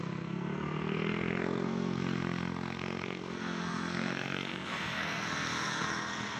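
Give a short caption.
Motorcycle engine running on the move, its pitch rising and falling with speed, over wind and road rush.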